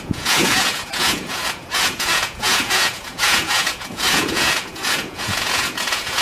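Bare feet shuffling and sliding through a layer of wet Orbeez water beads on a trampoline mat: a run of rasping swishes, about two a second.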